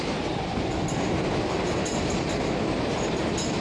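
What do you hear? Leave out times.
R142A subway train pulling into the station alongside the platform: a steady rush of train noise with scattered clicks and clacks of the wheels over the rails.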